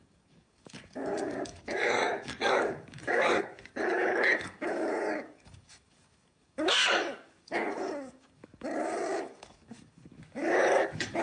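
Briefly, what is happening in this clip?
Corgi puppy giving a string of short, high barks.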